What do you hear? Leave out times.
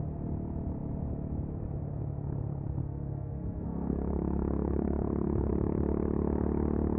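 Honda CB350 RS single-cylinder engine running through its stock exhaust, heard on board at highway speed.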